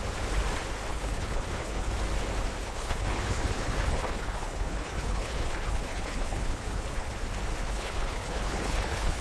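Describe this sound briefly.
Motorboat running under way: a steady rush of wind on the microphone and water noise off the hull over the low drone of the engine.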